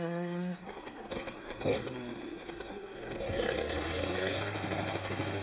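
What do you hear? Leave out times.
Enduro motorcycle engine revving under a rider on the move.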